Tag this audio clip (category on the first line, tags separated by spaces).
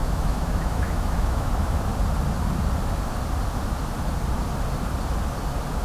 Soundscapes > Nature
data-to-sound Dendrophone sound-installation